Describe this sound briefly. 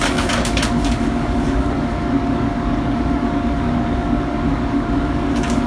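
A steady low hum with a thin steady tone above it, like a running kitchen appliance.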